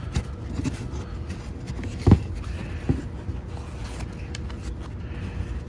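Paper towel rubbing and rustling on a hard plastic part as it is wiped clean with solvent, with a few sharp clicks and taps from handling the piece; the loudest click comes about two seconds in and another near the end.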